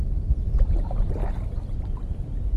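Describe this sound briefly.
Kayak paddle strokes in the water, with splashes and drips, over a steady low rumble.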